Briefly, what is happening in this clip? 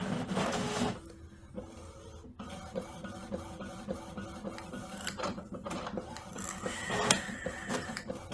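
Epson EcoTank ET-8550 inkjet printer printing a nozzle check pattern.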